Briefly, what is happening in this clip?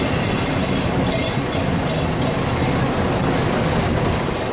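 Dragon dance percussion: drum and cymbals clashing continuously in a dense, loud wash.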